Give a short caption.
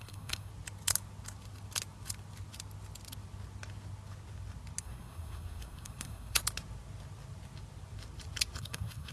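A chinchilla crunching a piece of nut held in its front paws: irregular sharp, crisp crunches, some in quick clusters, with quiet gaps between bites.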